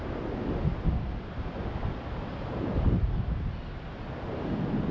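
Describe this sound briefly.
Rough Gulf of Mexico surf breaking and washing up the beach, stirred up by a tropical storm offshore, with strong gusty wind buffeting the microphone.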